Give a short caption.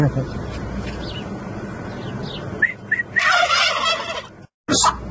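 Domestic turkey toms gobbling.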